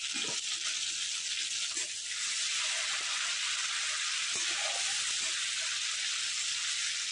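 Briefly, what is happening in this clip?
Hot oil sizzling in a kadai as crushed ginger and tomato pieces go into a tempering of cumin seeds and dried red chilli.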